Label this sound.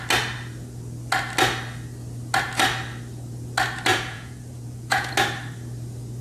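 electric kettle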